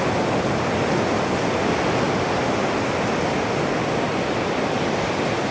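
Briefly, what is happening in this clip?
Ocean surf breaking and washing up a sandy beach.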